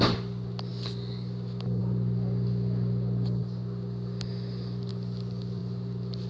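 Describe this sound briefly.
A steady low hum.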